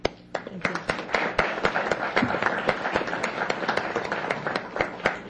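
Applause: a few scattered claps at first, building to steady clapping about half a second in, then tapering off near the end.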